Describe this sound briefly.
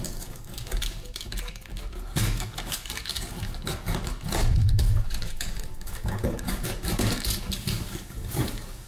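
Snap-off utility knife slicing through packing tape on a cardboard shipping box, with scratching and crackling from the tape and cardboard. Several dull knocks come as the box is handled.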